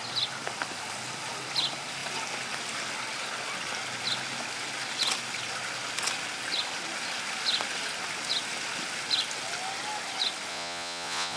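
Outdoor ambience: a steady hiss with short, high chirps every second or so and a few sharp clicks.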